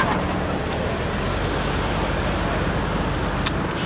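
Steady wind rumble and rush on a camcorder microphone, with a faint low hum underneath.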